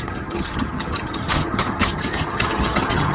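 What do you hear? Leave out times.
Guinea pigs chewing and tearing leafy greens.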